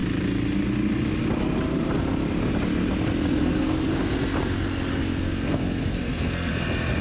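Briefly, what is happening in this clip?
Motorcycle engine heard from on board, its pitch rising and falling again and again as the rider accelerates out of and rolls off into the tight corners.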